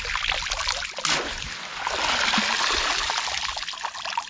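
Water splashing and running off a cast net as it is lifted from a shallow pool, with one sharp splash about a second in and a swell of streaming water toward the middle.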